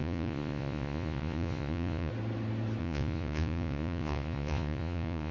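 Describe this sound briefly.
A steady low mechanical hum throughout.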